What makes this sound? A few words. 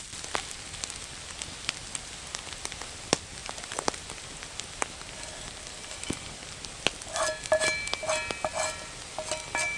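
frying eggs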